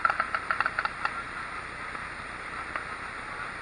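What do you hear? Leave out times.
Paintball markers firing some way off.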